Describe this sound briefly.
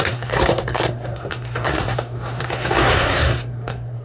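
Brown paper mailer bag rustling and crinkling as it is handled and a small cardboard box is pulled out of it, with light clicks and knocks.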